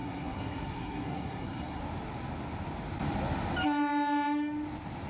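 A train horn sounds one blast of about a second, roughly three and a half seconds in. Under it runs the steady rumble of an electric locomotive standing at the platform and an EMU local train pulling in.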